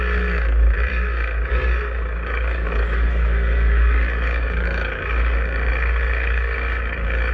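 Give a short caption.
Manco Helix 150 go-kart engine heard from on board, running continuously, its pitch rising and falling several times as the throttle opens and eases off.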